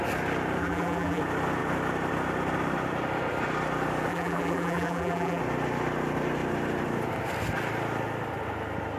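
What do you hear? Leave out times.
Yezdi Roadster's single-cylinder engine pulling the bike uphill, its note rising in pitch.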